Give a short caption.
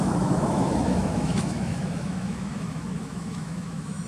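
Road traffic: a motor vehicle's engine running with a steady low hum.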